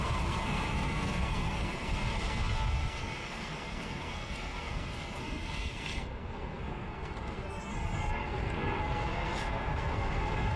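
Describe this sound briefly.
Wind rushing over the camera microphone on a road bicycle going fast downhill, a steady low rumble.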